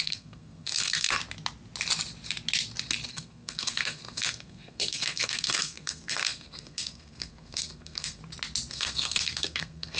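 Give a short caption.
Crinkly wrapper of a Millennium Air chocolate bar being squeezed and twisted in the fingers, giving irregular clusters of sharp crackles with short pauses between them.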